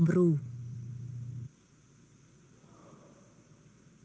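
A voice briefly, then a low steady hum that cuts off suddenly under two seconds in, leaving only faint background noise.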